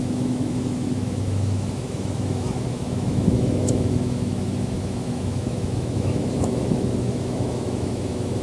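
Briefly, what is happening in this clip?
Steady low hum of distant engine noise, with a few faint ticks.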